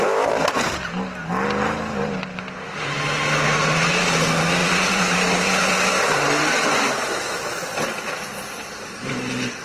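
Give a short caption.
Off-road rally cars driven flat out on a dirt stage, one after another. The engines rev hard, rising and falling in pitch through gear changes and lifts, while the tyres throw dirt and gravel.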